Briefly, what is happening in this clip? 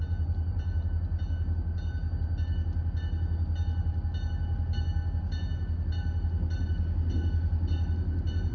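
Diesel locomotives rumbling low and steady as they pull a train slowly toward the camera.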